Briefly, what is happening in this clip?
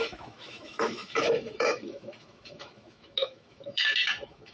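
Metal spatula scraping and knocking against a wok while stirring minced soybean filling, in irregular strokes.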